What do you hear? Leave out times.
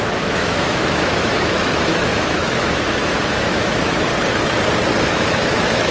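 Heavy ocean surf breaking and washing ashore: a steady rushing noise.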